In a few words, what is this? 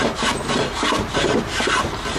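block plane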